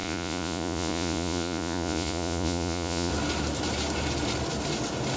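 Water at a rolling boil bubbling steadily in a stainless steel saucepan, with grated coconut just dropped in; a brief splash at the start.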